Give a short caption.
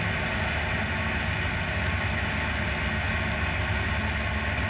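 Light propeller aircraft's engine and propeller droning steadily in cruise flight.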